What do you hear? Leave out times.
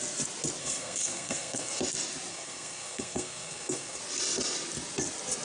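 Fingers peeling apart sticky, flour-dusted pieces of raw chicken skin on a cutting board and dropping them into a small bowl.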